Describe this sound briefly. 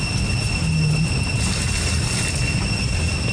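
Insects chirping steadily, a continuous high-pitched tone.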